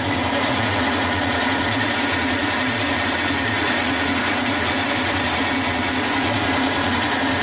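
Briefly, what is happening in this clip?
Milling machine running steadily as an end mill cuts a 3/8-inch bore into a model lathe tailstock casting, a continuous mechanical hum with an even low pulse.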